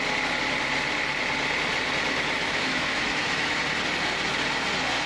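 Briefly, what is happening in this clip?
Large sawmill band saw running steadily with a constant high whine, sawing lengthwise through a teak log.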